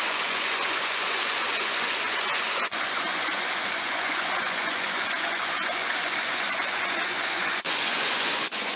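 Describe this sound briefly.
Shallow river water rushing steadily over rocks.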